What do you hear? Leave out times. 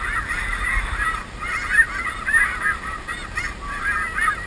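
A chorus of many snow geese calling at once: an unbroken chatter of short, overlapping honks.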